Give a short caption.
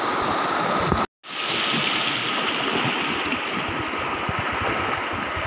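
A shallow, rocky jungle stream rushing steadily as people wade through it, with a thin steady high tone over the water.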